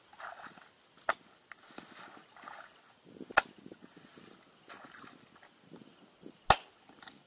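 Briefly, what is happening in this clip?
Muddy water sloshing and splashing as a person wades through a shallow flooded ditch.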